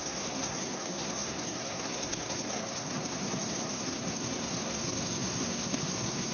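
Roller-type nut chopping machine running, with a steady, fast, even rattle.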